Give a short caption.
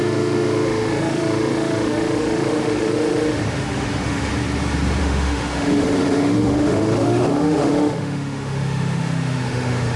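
Racing motorcycle engine on a dynamometer.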